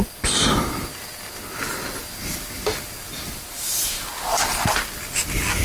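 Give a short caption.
Handling noise from a walimex WT 501 boom stand being set up: a few scattered sharp clicks and knocks from its tubes and clamps, with softer rubbing and rustling between them.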